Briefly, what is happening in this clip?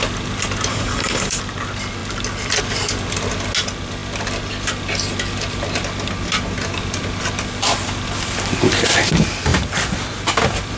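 Irregular small clicks and ticks of hands working a capacitor and its leads into the crowded wiring of a tube tester's chassis.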